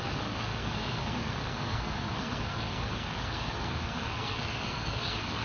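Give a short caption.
Outdoor ambience: a steady background hiss and low hum, with faint, short bird chirps scattered through it.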